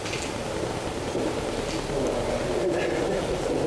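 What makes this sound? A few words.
click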